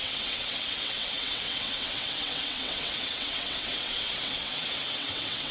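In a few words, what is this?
hiss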